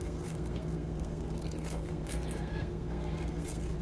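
Kitchen scissors snipping through cooked lobster meat, a few faint short cuts, over a steady low hum.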